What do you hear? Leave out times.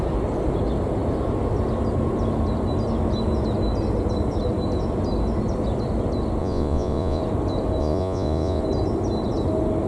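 Steady low rumble of a slow freight train rolling away in the distance, with birds calling over the outdoor background.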